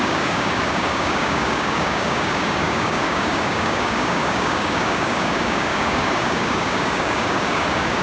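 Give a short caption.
Steady rush of a fast whitewater river, an even hiss with no breaks.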